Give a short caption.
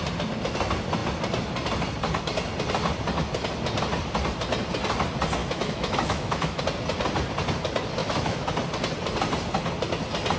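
JR Freight EF210 'Momotaro' electric locomotive hauling a long container freight train past: a steady rumble and clickety-clack of wagon wheels over the rail joints.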